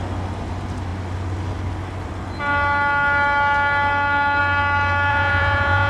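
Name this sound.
train horn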